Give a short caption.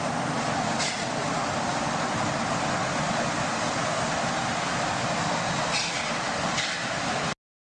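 Narrow-gauge steam locomotive venting a jet of steam from a valve low on its side.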